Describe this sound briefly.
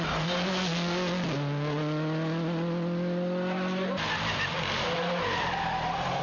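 Rally cars driven flat out through corners one after another, engines revving high and dropping at each gear change, with tyres sliding on the loose, muddy surface.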